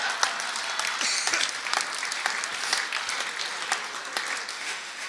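Audience laughing and applauding after a joke, the clapping gradually dying away.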